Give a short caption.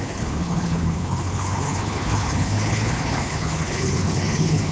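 Heavy diesel trucks, among them a Kenworth bonneted tractor unit, driving slowly past one after another. Passing cars mix in, making a steady engine and traffic drone.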